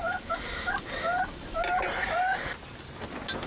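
A chicken clucking in a string of short calls, with a few sharp clinks of a metal spoon on a steel plate, the loudest about one and a half seconds in.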